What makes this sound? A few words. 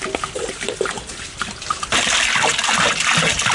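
pouring water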